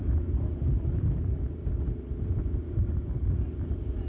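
Tour boat's engine running with a steady low drone, mixed with wind buffeting the microphone.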